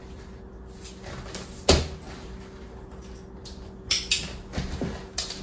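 A woven mat lands on a laminate floor with a thud about two seconds in. Just after four seconds a training clicker gives its sharp double click (press and release), marking the cat for stepping onto the mat. A few softer taps and shuffles on the floor follow.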